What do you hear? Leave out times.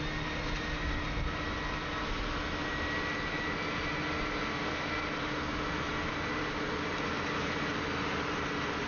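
John Deere 7R 330 tractor's diesel engine running steadily while pulling a Köckerling Quadro cultivator.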